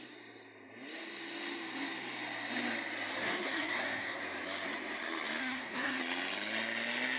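4x4 SUV engine revving up and down under load as it climbs a rutted dirt track, with a dense rushing noise over it.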